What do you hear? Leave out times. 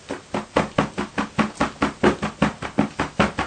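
Small hand scoop scraping and shovelling moulding sand into a wooden moulding box on a board, heard as separate scrapes and dull knocks.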